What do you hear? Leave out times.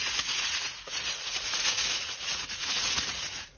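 White wrapping paper crinkling and rustling close by as a small crystal is unwrapped from it by hand.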